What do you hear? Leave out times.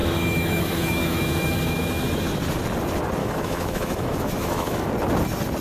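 A large vehicle arriving with its engine running loudly and steadily.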